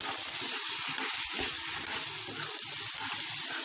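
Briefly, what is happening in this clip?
Watery masala paste sizzling in hot oil in a wok, stirred with a perforated metal ladle that scrapes and clicks against the pan.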